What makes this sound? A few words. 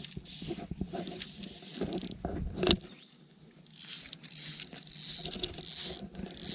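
fly line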